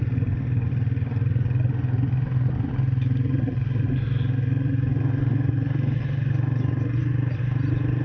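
Motorcycle engine running at a steady cruising speed while riding, an even low drone with road noise.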